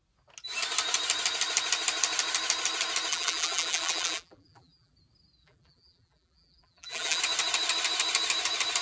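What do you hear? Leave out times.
Powered grease gun pumping grease into the tractor's grease fittings, in three runs of rapid, even clatter.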